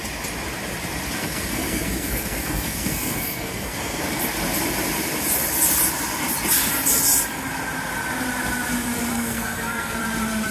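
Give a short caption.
DART electric multiple unit (Class 8100) passing close by.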